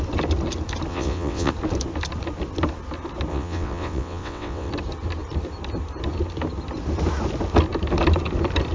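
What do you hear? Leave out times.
Tramper off-road mobility scooter driving up a rough stony track: its tyres crunch and clatter over loose stones and the machine rattles over the bumps, over a steady low rumble.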